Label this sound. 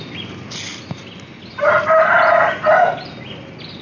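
rooster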